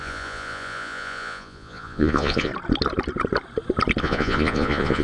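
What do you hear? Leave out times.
Scuba diver breathing through a regulator underwater.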